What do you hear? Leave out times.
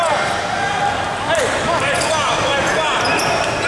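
Basketball game in a gym: a ball bouncing on the hardwood court amid a constant hubbub of voices echoing in the large hall.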